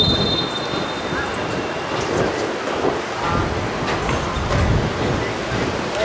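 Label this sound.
whistle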